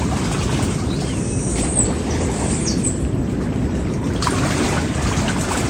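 Shallow water sloshing and lapping around people wading, heard as a steady low rumbling noise. A few faint, high bird chirps come about one and a half to two and a half seconds in.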